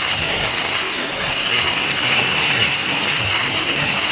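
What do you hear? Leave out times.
Dirt bike riding at speed, heard from a helmet-mounted camera: engine noise blended with strong wind rush over the microphone.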